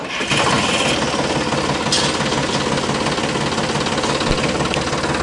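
A small toy vehicle's motor running with a fast, even rattle, with one sharp click about four seconds in.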